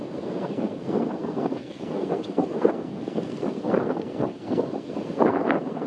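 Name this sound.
wind noise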